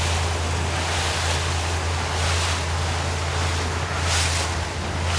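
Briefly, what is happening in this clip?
Motorboat engine running steadily at low cruising speed, a deep even hum.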